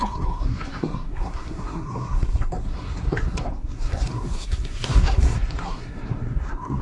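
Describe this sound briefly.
Scattered clicks and light knocks from handling a barramundi and its lure on a carpeted boat deck, over a steady low rumble, with a faint high tone that comes and goes.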